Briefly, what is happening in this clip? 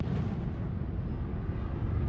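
Aerial fireworks shells bursting: two sharp bangs.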